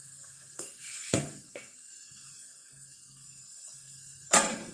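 Kitchenware knocking: a sharp knock about a second in, then a louder, longer clatter of dishes or pots near the end.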